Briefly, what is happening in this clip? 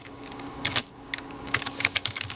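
Typing a password on a computer keyboard.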